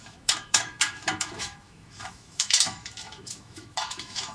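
Metal fasteners clinking against the steel body of a compact Weber kettle barbecue as a nut and washer are fitted to hold the handle's heat shield: a series of sharp, irregularly spaced metallic clinks, each ringing briefly.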